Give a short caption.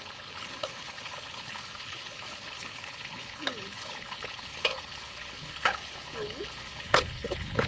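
Wooden chopsticks stirring shredded green mango in a metal bowl, with sharp clicks and knocks against the bowl scattered through, over a steady hiss.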